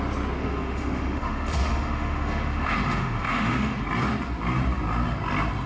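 Car engine running with a steady low rumble. From about three seconds in, louder uneven bursts come over it.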